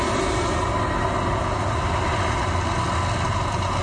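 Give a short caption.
The Mirage's man-made volcano erupting: a loud, steady low rumble with the roar of gas flames shooting from the peak.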